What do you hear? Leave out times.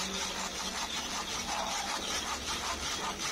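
Metal spoon scraping and rubbing beaten egg through a stainless-steel mesh sieve: a continuous rasping, broken by short pauses between strokes.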